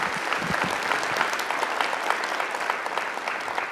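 Audience applauding, many hands clapping, thinning out near the end.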